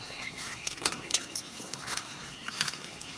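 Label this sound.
birds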